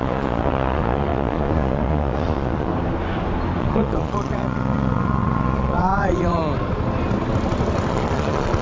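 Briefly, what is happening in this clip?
Busy street noise around a large group bike ride: indistinct voices of the crowd mixed with running vehicle engines and traffic.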